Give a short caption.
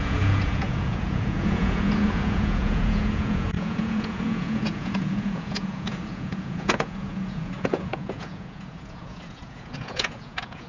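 Metal clicks and clinks of a T-handle spark plug wrench and socket as a spark plug is tightened down in a car engine bay, in irregular taps.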